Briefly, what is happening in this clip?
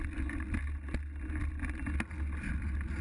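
Steady rush of riding noise from a fat-tire bicycle rolling along a dirt trail: wind buffeting the handlebar camera's microphone over the hum of the wide tyre on the dirt.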